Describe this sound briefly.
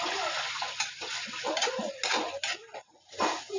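Spatula stirring and scraping meat in a simmering liquid in an aluminium wok.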